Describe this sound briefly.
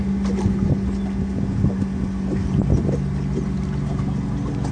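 Thermoelectric (Peltier) cooler's 12-volt fan running with a steady low hum.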